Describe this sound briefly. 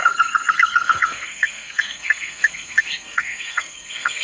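Crake calling.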